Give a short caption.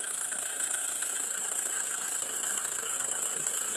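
Detroit Diesel engine running at idle, heard up close in the engine bay.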